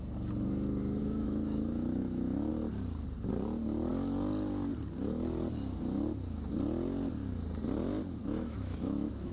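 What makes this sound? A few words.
ATV engine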